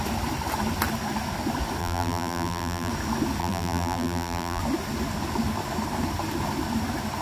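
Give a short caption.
Small stream running steadily, water trickling over a rocky step into a pool.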